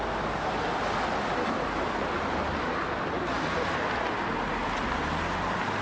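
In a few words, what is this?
traffic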